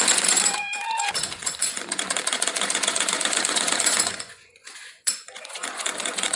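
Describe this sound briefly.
Domestic sewing machine stitching a straight seam through cotton fabric, running fast and steady.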